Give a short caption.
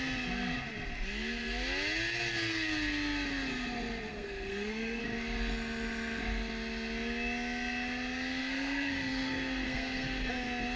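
Yamaha snowmobile engine revving and easing off again and again as it rides through powder.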